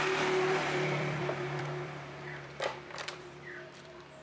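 Steady background hiss and low hum, fading over the first couple of seconds, then two light clicks about a second apart from small parts or tools being handled on a workbench.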